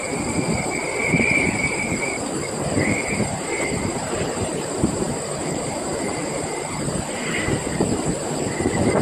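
Gusty wind buffeting the microphone ahead of a thunderstorm gust front, with a steady high-pitched whine and on-off chirping in the background.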